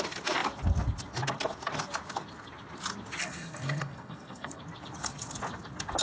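Irregular light clicks and rattles of small parts being handled while a new ABS wheel speed sensor and its cable are fitted at a front wheel hub. The clicks come thick at first, thin out through the middle, and bunch up again briefly near the end.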